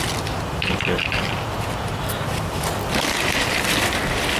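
Small plastic toy soldiers being handled and set down on pavement, with their clear plastic bag: a few light clicks about a second in, then a short burst of crinkling and clicking just past three seconds.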